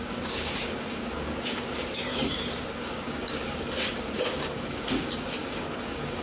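Spoon and fork scraping and clinking against a plate while eating, in irregular strokes: a run of scrapes about two and a half seconds in, then several sharper single clinks in the second half.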